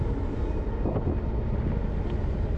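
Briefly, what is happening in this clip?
Wind rumbling on the microphone with tyre and road noise from a Himiway C5 electric motorbike riding along; a steady low rumble throughout.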